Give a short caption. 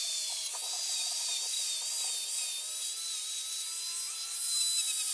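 Angle grinder with a carving disc grinding into a birch log, its motor whine wavering as the disc loads and frees up in the wood.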